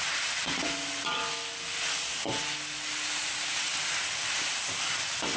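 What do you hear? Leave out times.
Minced chicken and chopped shallots sizzling as they fry in oil in a wok, with a metal spatula scraping and knocking against the pan as it is stirred.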